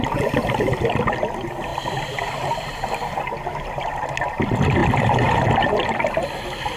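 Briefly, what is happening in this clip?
Scuba diver breathing through a regulator underwater.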